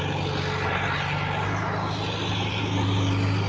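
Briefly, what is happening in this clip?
Heavy diesel engines of earthmoving machines running steadily under load.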